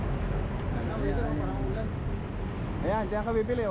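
Street noise: a steady low rumble of vehicle traffic under people talking, the voices growing louder near the end.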